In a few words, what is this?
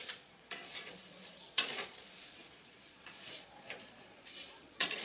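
spatula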